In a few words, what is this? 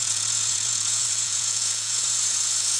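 wooden boards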